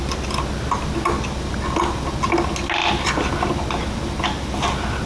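Small irregular clicks and taps of hands fitting a part into a cramped plywood dash panel among loose wires, with one louder short scrape about two and a half seconds in, over a steady low hum.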